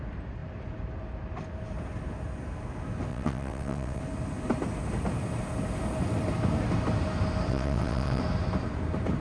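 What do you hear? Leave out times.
Afrosiyob high-speed train, a Spanish-built Talgo electric trainset, running slowly past below along the station tracks.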